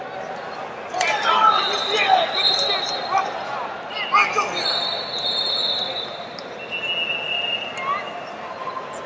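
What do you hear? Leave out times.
Busy wrestling-hall din: coaches and spectators talking and calling out, with repeated high squeaks of wrestling shoes on the mats.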